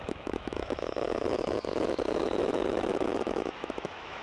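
Dense fireworks crackling with many sharp pops, over the running engine of a light aerobatic aircraft flying past; the crackle drops away about three and a half seconds in.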